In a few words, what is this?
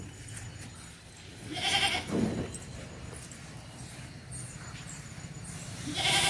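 goat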